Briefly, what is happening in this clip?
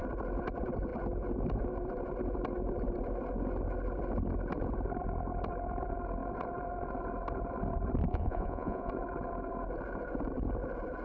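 Bicycle riding noise on a paved path: wind buffeting the microphone, with a pitched whir that drifts slowly up and down with speed.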